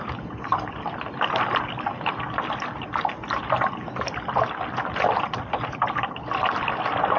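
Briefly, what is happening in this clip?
Stand-up paddle blade dipping and pulling through the water, with irregular splashing and water trickling off the blade between strokes.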